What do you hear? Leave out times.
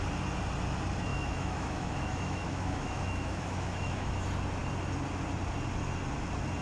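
MAN truck's diesel engine running steadily at low revs while the truck reverses slowly.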